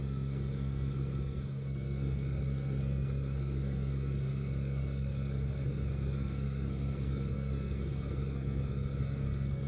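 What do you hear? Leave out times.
Inside the cabin of an LC-130 Hercules ski plane, its four turboprop engines give a loud, steady drone.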